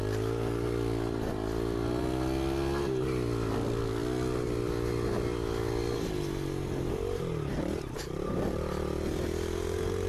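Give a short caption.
2013 Yamaha TTR110 pit bike's small single-cylinder four-stroke engine running hard around a sand motocross track, its revs rising and falling as the rider works the throttle.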